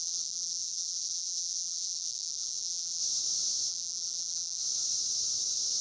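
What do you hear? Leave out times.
Dense chorus of periodical cicadas: a loud, steady, high-pitched whine with no breaks, with a much fainter lower steady drone beneath it.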